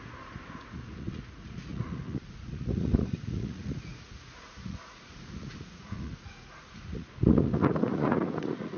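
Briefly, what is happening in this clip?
Strong wind buffeting the microphone in irregular gusts.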